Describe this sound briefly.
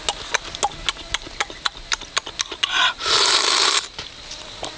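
Cooked crab shell being crunched and cracked while eaten, a rapid run of sharp clicks and crackles.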